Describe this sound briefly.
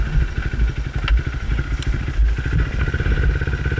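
Dirt bike engine running while it is ridden over rough off-road ground, with wind buffeting the helmet-mounted microphone.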